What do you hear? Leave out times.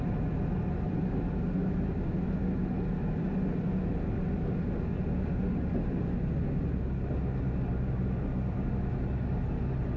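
Unimog U1400's diesel engine running steadily under load while its front snowplow pushes snow, with a rushing noise over the engine's low drone.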